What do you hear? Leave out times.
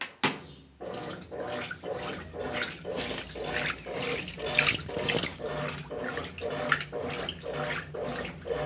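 Brastemp BWT12 top-loading washing machine in its wash cycle, churning clothes through the water.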